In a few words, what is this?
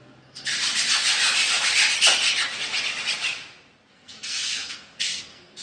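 paintbrush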